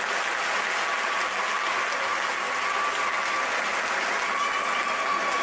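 Audience in the stands applauding steadily at the end of a group baton-twirling routine.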